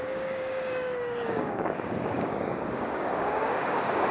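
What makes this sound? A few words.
wind noise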